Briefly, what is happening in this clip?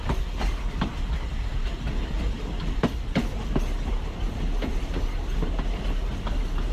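Alishan Forest Railway narrow-gauge train hauled by a DL-41 diesel locomotive running along the track: a steady low rumble with irregular clicks of the wheels over the rail joints.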